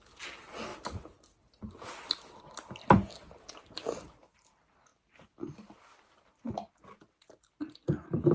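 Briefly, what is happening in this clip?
Several people chewing and biting into chapati and buffalo-meat curry close to the microphone, with scattered wet mouth and chewing sounds. A few sharp knocks stand out.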